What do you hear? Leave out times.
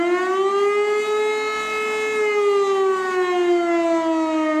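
E57 electromechanical civil-defence siren sounding the wavering up-and-down wail of the warning signal.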